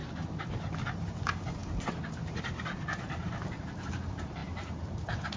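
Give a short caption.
Welsh Terrier panting steadily as it jumps at and tugs a hanging toy ball, with scattered light clicks and taps.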